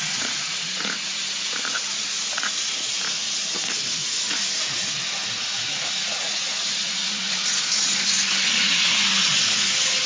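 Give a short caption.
Kato N gauge model train running on its track: a steady low whir from its small motor and wheels under a faint hiss, with a few light clicks.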